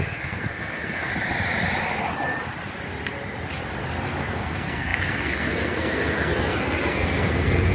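Road traffic: cars passing on the road, tyre and engine noise swelling and fading, with a lower engine rumble building near the end as a vehicle approaches.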